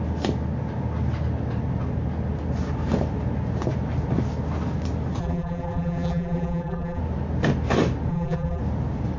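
A small cardboard box being handled and cut open: scattered scrapes, taps and knocks of cardboard, the loudest pair about seven and a half seconds in, over a steady low hum.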